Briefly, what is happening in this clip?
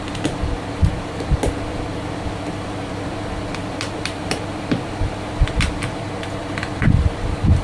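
Small, irregular clicks and taps of plastic and metal parts of a Poco X3 Pro smartphone being pressed and snapped back into place by fingers during reassembly, over a faint steady hum.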